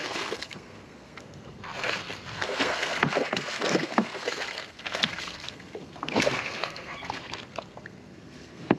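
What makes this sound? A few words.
fish splashing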